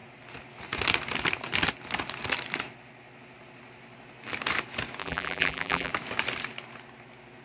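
Dry hay rustling and crackling as a guinea pig roots through it, in two spells of about two seconds each: one about half a second in, the other near the middle.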